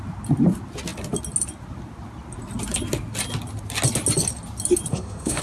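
Two dogs play-wrestling on a wooden deck: collar tags jingling and claws scrabbling on the boards in quick, irregular bursts.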